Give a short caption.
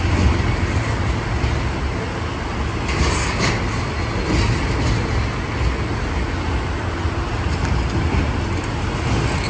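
Steady low rumble of a vehicle running.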